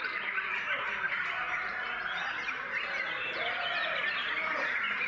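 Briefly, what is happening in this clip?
Many caged white-rumped shamas (murai batu) singing at once in a competition, a dense, continuous mix of rapid whistles, chirps and trills overlapping without a break.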